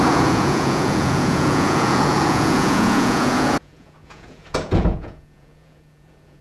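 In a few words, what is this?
freight train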